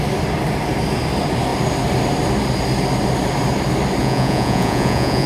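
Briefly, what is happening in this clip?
Cabin noise of an Alstom Metropolis C830 metro train running between stations.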